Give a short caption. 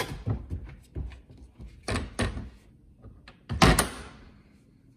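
Heavy-duty dog crate's stainless paddle latch being worked and its door handled: a string of clicks and knocks.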